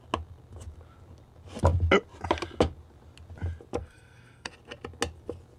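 Pliers clicking and knocking against the nuts and screws of a steel joystick-mount arm as they are snugged down, with a louder cluster of knocks about one and a half seconds in and single ticks after.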